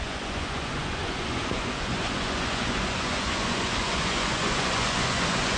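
Loud waterfall: a steady rush of falling water, growing slightly louder toward the end.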